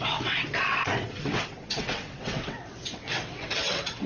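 Soft breathy mouth sounds during the first second, then a few light clicks and knocks of utensils against a cooking pot, with a denser clatter near the end as the silicone spatula is set down in the pot.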